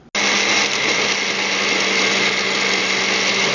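Countertop blender starting up suddenly about half a second in and running steadily, grinding dried red serrano chiles in oil with no water.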